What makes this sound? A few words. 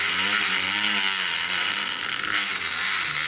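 rotary tool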